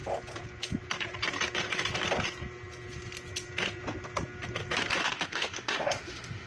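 Metal coins clinking and clicking against each other and the wooden floor as they are counted and stacked by hand, in two busy flurries of small clicks.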